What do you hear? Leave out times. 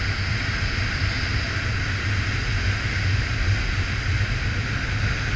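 Wind rushing over the microphone of a camera on a paraglider in soaring flight.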